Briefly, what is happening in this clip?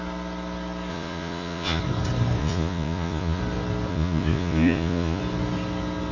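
Steady electrical buzz and hum on an open audio line, a stack of fixed tones.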